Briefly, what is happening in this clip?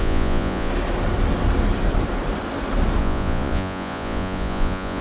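Steady low rumble of vehicle noise that rises and falls slightly.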